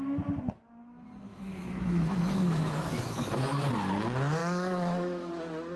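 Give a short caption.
Rally cars passing one after another, among them a Skoda Fabia R5. Each engine revs hard, its pitch dropping sharply on each downshift into the corner and climbing again as the car accelerates away.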